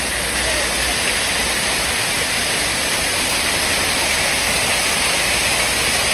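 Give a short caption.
Man-made waterfalls pouring over rock ledges and splashing into a pool: a steady rush of falling water.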